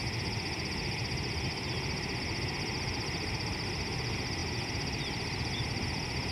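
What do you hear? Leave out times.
Steady outdoor bush ambience: a continuous high-pitched insect drone over a low rumble, with a few faint chirps here and there.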